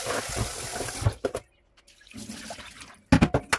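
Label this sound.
kitchen tap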